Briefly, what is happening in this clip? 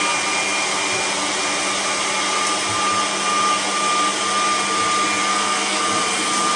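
iRobot Roomba s9+ robot vacuum running: a steady suction hum with a thin high whine.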